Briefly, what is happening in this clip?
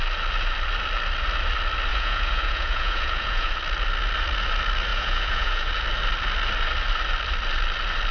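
Speed trike coasting fast downhill: a steady rush of wind buffeting a helmet-mounted camera microphone, mixed with the roll of the wheels on asphalt.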